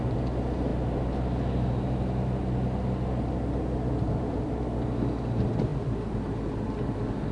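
Car interior noise while driving: a steady engine hum with tyre and road noise. The low hum shifts about five and a half seconds in, and a vehicle passes with a brief rushing swell near the end.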